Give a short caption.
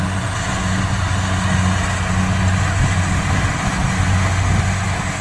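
Rice combine harvester running steadily as it cuts.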